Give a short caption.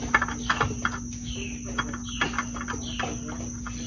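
Steady insect drone with a bird calling over and over. Through it come light clicks and scrapes of a new oil filter being spun on by hand.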